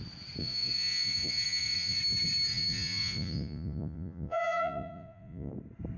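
EN57FPS electric multiple unit pulling out of the station: a high, steady whine for about three and a half seconds, then one short horn blast about four and a half seconds in, the loudest sound, over the low rumble of the moving train.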